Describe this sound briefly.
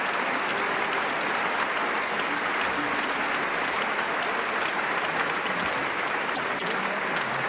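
Concert audience applauding.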